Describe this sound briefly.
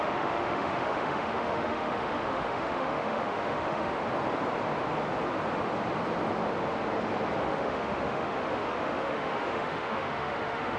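Steady airport apron noise: a continuous rushing roar of jet engines and aircraft running at a distance.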